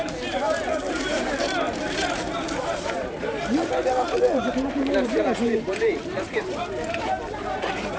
Souk de Bou Selsla, La Marsa, Tunisie - Balade entre les stands
Walk along the market